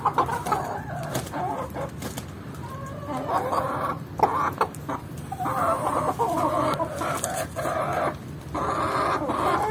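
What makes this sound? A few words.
chicken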